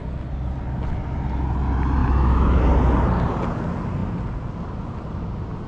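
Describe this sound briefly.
A car driving past on the road.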